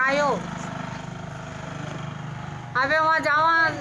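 A woman's voice in short bursts at the start and near the end, with a steady low engine hum underneath that is heard on its own for about two seconds in between.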